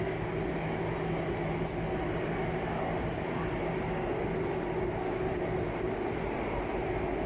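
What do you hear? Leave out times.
Alstom Metropolis C830 metro train running between stations, heard from inside the car: a steady rumble of wheels on rail with a few steady humming tones.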